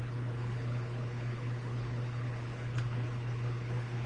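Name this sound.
room hum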